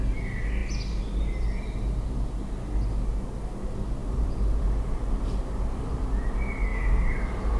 open window and activities in the kitchen. a day before taking train with antoine (his voice is also in this recording) and others to istanbul. in the mood of preparing...
2 x dpa 6060 mics
Deutschland, 28 June 2022, ~18:00